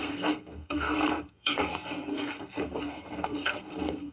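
A spoon scraping and stirring thick masala paste around a pan in repeated rasping strokes, with short pauses and a sharp clink a little under two seconds in.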